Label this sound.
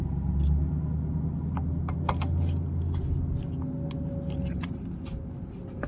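headlight connector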